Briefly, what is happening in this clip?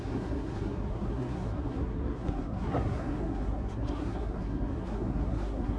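Steady low cabin noise of an airliner in flight, engine and airflow noise filling the cabin without change, with a few faint clicks over it.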